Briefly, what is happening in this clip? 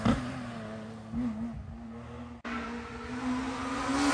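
Rally cars passing one at a time on a tarmac special stage, four in a row. Each engine grows louder as it approaches and its note rises and falls as it goes by. Each pass cuts off suddenly.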